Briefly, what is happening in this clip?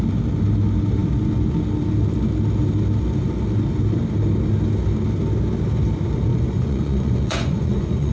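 Redmond glass electric kettle boiling a water-and-vinegar descaling solution: a steady low rumble of water at a rolling boil.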